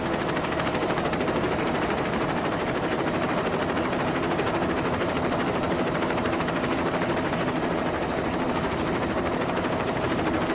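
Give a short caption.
Bus diesel engine running loud and steady, its note unchanged throughout with no revving or gear changes.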